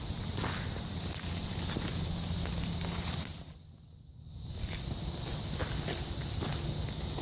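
Footsteps on forest-floor leaf litter at a walking pace, about one step every half second or so, over a steady high-pitched insect buzz. The sound drops almost to nothing for about a second midway.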